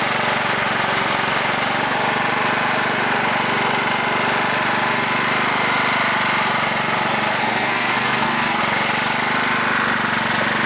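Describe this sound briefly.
Craftsman riding lawn mower's single-cylinder engine running steadily on a homemade vapor carburetor fed with heated fuel vapor.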